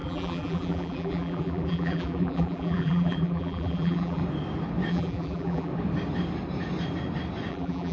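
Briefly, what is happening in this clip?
Tram running along its track, heard from inside the passenger saloon: a steady rumble and hum of wheels on rail and traction motors.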